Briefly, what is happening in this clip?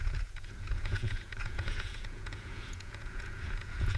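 Wind buffeting a GoPro's microphone during a ski descent, a gusty low rumble that rises and falls, with the hiss of skis sliding through snow.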